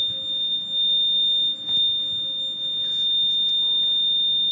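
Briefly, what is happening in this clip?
Buzzer of a homemade water-tank level indicator sounding one steady, high-pitched tone without a break: the signal that the tank is full.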